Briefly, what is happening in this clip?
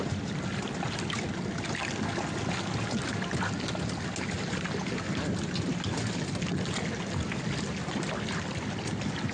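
Water lapping around a group of wooden outrigger canoes, with scattered sharp knocks and clicks of wood against wood as the boats and poles bump together.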